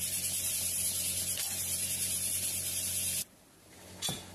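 Steady electrical hum with a high hiss, which cuts off abruptly about three and a half seconds in. Near the end a steel spoon clinks once against a steel cooker pot.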